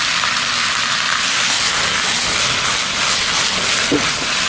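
Sliced sea snail meat sizzling steadily as it fries in hot oil with scallion and ginger. A brief ringing clink about four seconds in.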